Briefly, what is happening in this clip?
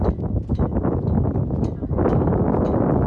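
Strong wind buffeting the microphone on an exposed snowy mountain top.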